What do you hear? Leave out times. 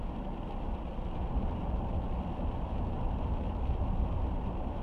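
Car driving in steady rain: a continuous rush of road and rain noise, even throughout.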